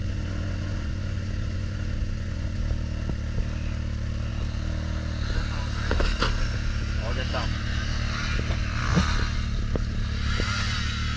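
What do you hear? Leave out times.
Can-Am Maverick X3's three-cylinder engine idling steadily, with a KTM motocross bike revving in the distance.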